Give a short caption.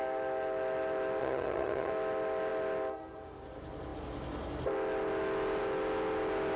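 Air horns of a Reading & Northern EMD F-unit locomotive set sounding three blasts.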